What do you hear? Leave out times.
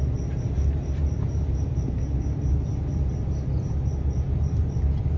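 A cricket chirping steadily.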